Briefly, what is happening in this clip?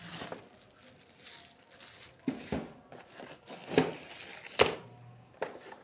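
Cardboard box and plastic packaging of a desktop stand being handled: faint crinkling and rustling, broken by several short sharp knocks and clicks as the box is moved and set down.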